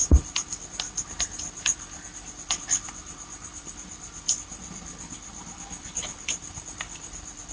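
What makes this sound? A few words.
thermometer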